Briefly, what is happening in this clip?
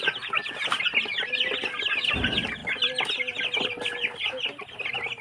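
Young Barred Plymouth Rock chickens and chicks peeping in a constant, rapid chatter while feeding.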